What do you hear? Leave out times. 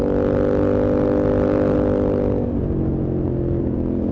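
KTM 1190 Adventure R's V-twin engine, heard from the rider's seat as it pulls through the bends. The revs climb under throttle and drop back several times when the throttle closes or a gear changes.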